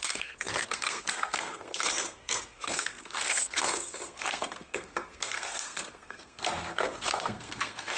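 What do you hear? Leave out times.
Plastic blister packs of fishing lures being crinkled and cracked open by hand, giving a busy run of irregular sharp clicks and crackles, with lures knocking into the plastic trays of a tackle box.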